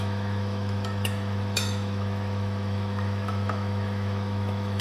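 Oscar DA1000 cold-press slow juicer's motor running with a steady low hum as its auger presses Siamese cassia leaves. A few light clinks come about a second in, just before two seconds, and near the end.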